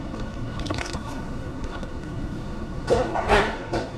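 Kitchen work sounds: liquid pouring or sloshing over a steady low hum, with a few louder clattering knocks about three seconds in and again near the end.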